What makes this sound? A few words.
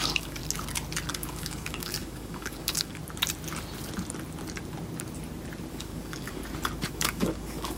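dog chewing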